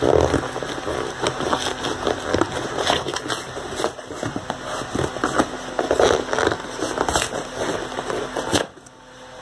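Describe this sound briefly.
Cardboard beer case being handled and opened: flaps rubbing and crackling, with scattered sharp clicks and knocks, over a faint steady hum.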